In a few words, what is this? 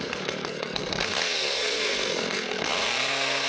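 chainsaw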